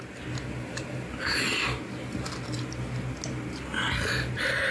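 Handling noise from small plastic LEGO figures being moved by hand: three short soft rustles and a few faint clicks over a low steady hum.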